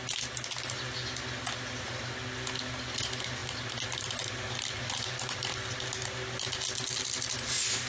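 Light, irregular ticks and taps of paper coffee stick sachets being flicked and shaken, pouring instant coffee into a ceramic bowl.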